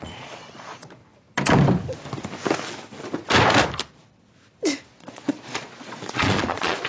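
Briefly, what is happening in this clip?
A door slamming shut.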